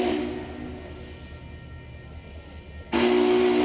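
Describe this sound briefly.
Union Pacific 4-8-4 Northern #844's steam whistle blowing a chord in three long blasts, the last two almost run together, as the locomotive approaches.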